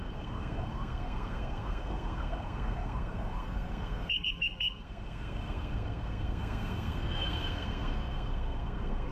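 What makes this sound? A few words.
siren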